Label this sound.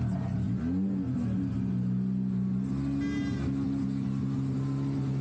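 car engine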